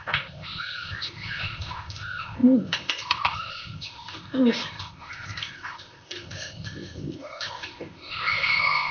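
Utensils clicking against plates during a meal, under repeated high, wavering cries and a low steady hum; a short vocal "ooh" about two and a half seconds in.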